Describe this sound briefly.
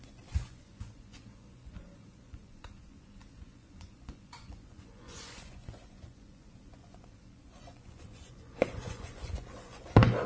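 Hands handling a hard plastic tool case: fingers rubbing and scratching over its textured surface with scattered light clicks.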